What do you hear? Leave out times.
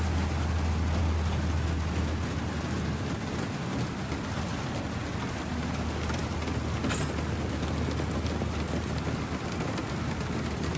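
Pneumatic air chisel with a pointed bit hammering rapidly against the steel ceiling panels of a school bus, punching out the centres of the rivets. The hammering runs on without a break.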